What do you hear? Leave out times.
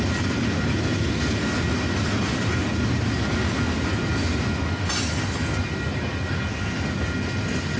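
Freight cars (tank cars and a covered coil car) of a CP freight train rolling past at steady speed, a continuous rumble of steel wheels on rail. Faint steady high tones ride over it.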